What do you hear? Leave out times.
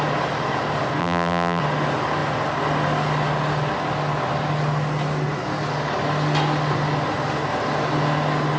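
Soap plodder running, its electric motor driving the screw that extrudes soap noodles through the die mesh.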